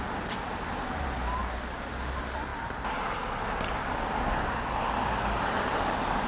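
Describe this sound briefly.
Steady roadside traffic noise, with no single passing car standing out.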